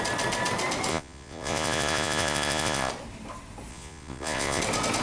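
Electric sewing machine stitching in three runs, with fast even needle strokes. It stops briefly a little over half a second in and again at about two and a half seconds in. The seam is understitching along a neckline in knit fabric.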